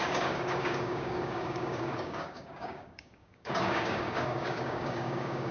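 LiftMaster half-horsepower screw-drive garage door opener running as it moves the door on the remote's signal: a steady motor hum with rattle from the screw drive. It fades out about two and a half seconds in, then starts again abruptly about a second later.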